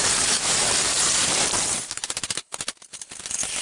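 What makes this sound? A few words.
angle grinder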